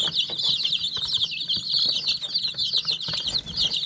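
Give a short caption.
A brood of young chicks peeping nonstop, many high, short chirps overlapping into a continuous chorus.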